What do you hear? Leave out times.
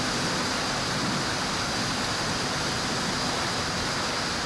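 Steady rushing of airflow with the faint hum of the electric motor and propeller, picked up by a camera riding on a fixed-wing FPV model plane in flight.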